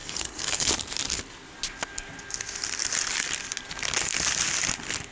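Clear plastic packaging crinkling and rustling as it is handled, with scattered small clicks and a sharper knock about half a second in.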